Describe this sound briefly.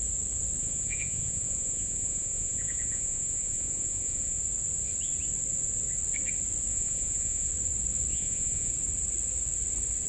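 Steady, unbroken high-pitched drone of insects.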